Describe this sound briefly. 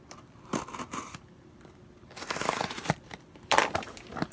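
A small cardboard shipping box being opened by hand.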